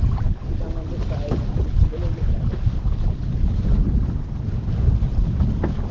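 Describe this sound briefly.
Wind buffeting the microphone in a gusty, uneven low rumble, with water rushing and splashing along the hulls of a small sailing catamaran under way.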